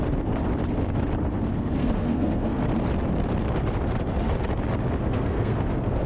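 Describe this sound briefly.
Steady heavy wind buffeting on the microphone over the rumble of a Giovanola steel hyper coaster train running at speed on its track.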